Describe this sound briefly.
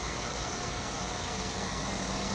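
Steady running noise of a train moving slowly through a railway yard: an even rumble and rush with no break.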